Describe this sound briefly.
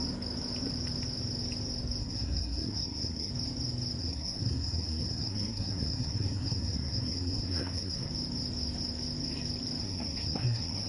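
Crickets trilling steadily and high-pitched throughout, over sparse clicks and smacks of hand-eating from a plate: fingers picking rice and fish, and chewing.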